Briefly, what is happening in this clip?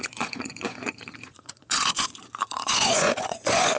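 Close-miked eating of crispy fried chicken skin.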